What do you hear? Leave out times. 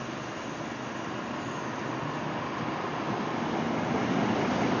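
Class 170 Turbostar diesel multiple unit arriving at the platform.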